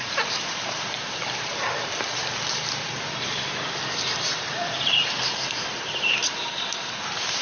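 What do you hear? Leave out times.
A small knife slicing through crisp-skinned roasted pork belly on a small wooden board, with crackling as the crust gives and sharp clicks of the blade and fork against the board.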